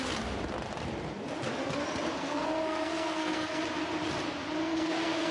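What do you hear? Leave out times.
Drift cars sliding with engines at high revs and tyres squealing.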